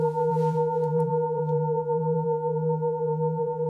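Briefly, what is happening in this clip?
Large singing bowl ringing on after a strike: a low hum with several higher overtones, wobbling with an even pulse and slowly fading.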